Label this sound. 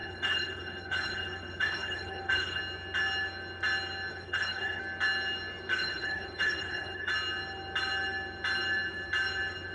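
train bell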